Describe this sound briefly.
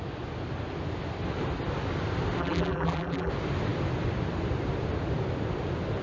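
Ocean surf breaking and washing up a sandy beach.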